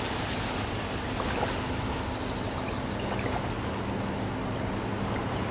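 Small waves gently lapping and trickling at a reedy lakeshore, with a few light splashes. A faint steady low hum runs underneath.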